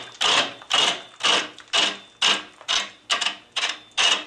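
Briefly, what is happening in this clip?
Turning tool cutting a big out-of-round big-leaf maple root blank on a slow-running wood lathe.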